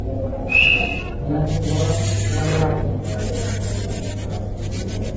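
Caged sikatan londo (a flycatcher) giving one short, slightly falling whistled call about half a second in, followed by scratchy rustling and a run of quick ticks as it moves about the cage, over a low steady hum.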